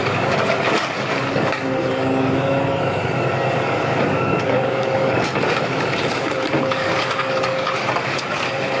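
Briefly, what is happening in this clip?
Heavy scrapyard machinery running steadily under load while breaking up a Scania OmniLink bus body, with frequent cracking and crunching of the bus structure.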